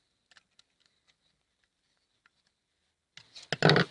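Hands handling a plastic pump pressure switch and the cable wires being fed into its terminals: a few light clicks and ticks, then a loud burst of clicking and rustling near the end.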